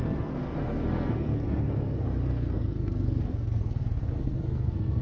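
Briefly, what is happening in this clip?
ATV engine running steadily while riding.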